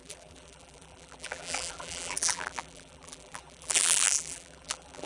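Crisp crunching and tearing of a raw lamtoro (pete cina) pod being split and bitten, in a few short bursts, the loudest about four seconds in.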